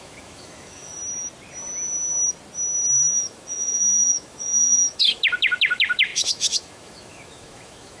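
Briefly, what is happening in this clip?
Nightingale singing: four phrases, each of repeated whistled notes that speed up into a fast, loud rattling trill.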